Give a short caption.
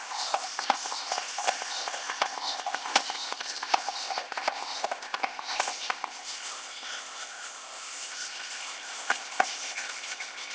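A brush churning froth in a plastic bucket.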